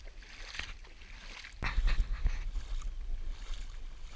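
Bare feet splashing, a few steps wading through ankle-deep water over sand. About two seconds in, louder wind buffeting the microphone takes over.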